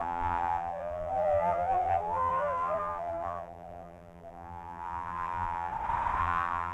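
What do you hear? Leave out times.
Sled dogs howling.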